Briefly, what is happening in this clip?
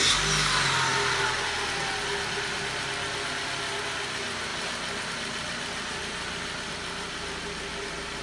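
An engine starting.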